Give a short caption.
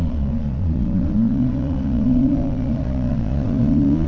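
BMW E28's engine revving up and down as the car is driven hard, heard from inside the cabin.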